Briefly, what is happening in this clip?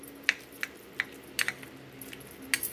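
A steel spoon clinking and scraping against a bowl while stirring a dry amaranth and moong dal stir-fry: irregular sharp clicks, over a faint steady hum.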